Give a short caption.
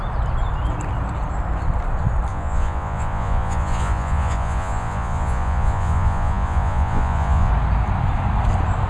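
Outdoor rumble on the camera microphone, a steady low buffeting noise, with a few short sharp clicks.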